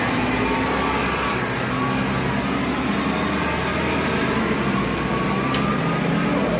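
Diesel engine of a 2002 Nova Bus LFS city bus running under way: a steady low drone with a whine that rises in pitch about four seconds in as the bus gathers speed.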